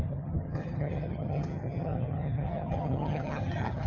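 Men's voices calling out across a football pitch during play, mixed with a few short dull knocks from the ball being kicked.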